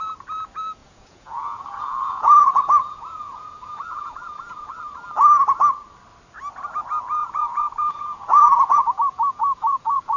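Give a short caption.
Zebra doves (perkutut) cooing, several birds answering one another. Each phrase is a run of rapid, pulsed coo notes.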